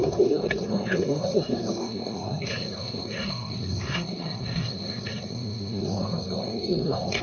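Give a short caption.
Crickets trilling in two steady high tones, with scattered sharp clicks and scrapes as small fish are scaled and cut on a bonti blade.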